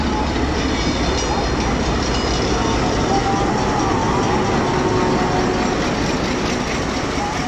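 Hitachi ALCO HBU-20 diesel-electric locomotive running as it pulls a passenger train out of the station past the platform, a loud, steady engine rumble, with the coaches rolling by behind it near the end.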